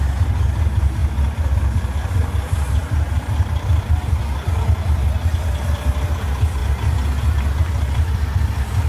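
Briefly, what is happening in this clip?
Diesel semi-truck tractor engine running at low speed as it pulls a heavy lowboy trailer past, a steady low rumble.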